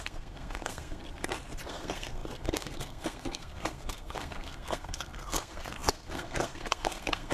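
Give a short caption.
Close-miked biting and chewing of a crisp wafer ice-cream cone: dense, irregular crunching and crackling throughout.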